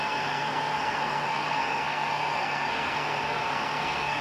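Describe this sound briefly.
GIDUE MASTER Combat flexo label press running at a steady speed: an even mechanical hum and hiss with a constant whine.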